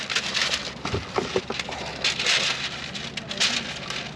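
A sheet of baking paper rustling and crinkling in irregular bursts as it is handled, folded and pressed into a metal oven tray.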